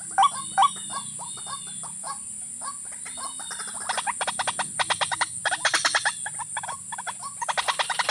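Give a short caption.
A rail calling.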